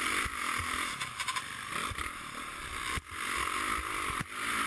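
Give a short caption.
Honda CRF450 motocross bike's single-cylinder four-stroke engine under hard riding, its note rising and falling with the throttle, mixed with wind rush over a helmet camera.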